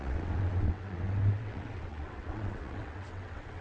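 Street traffic noise, with a vehicle's low rumble loudest in the first second and a half, then easing to a steady traffic hum.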